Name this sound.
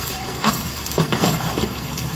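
multimeter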